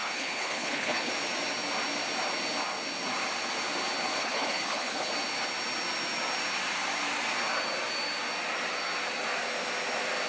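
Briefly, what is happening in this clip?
Pet grooming blow dryer running steadily, blowing air through its ribbed hose to dry a wet kitten after its bath: an even rush of air with a faint steady whine on top.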